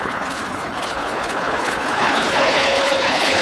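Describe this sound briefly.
Airbus A330-200's twin jet engines during the landing and rollout.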